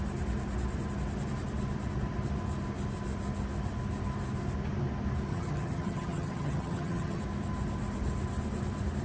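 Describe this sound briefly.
Graphite pencil shading on paper: continuous scratching strokes, over a steady low hum.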